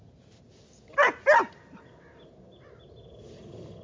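Border collie barking twice in quick succession, two loud, short barks. This is the excited, over-aroused barking during trick work that the 'sh' cue is meant to quiet.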